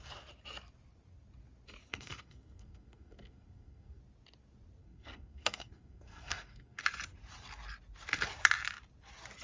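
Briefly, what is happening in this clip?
Cotton shirt fabric and its card hang tag rustling and crinkling as they are handled.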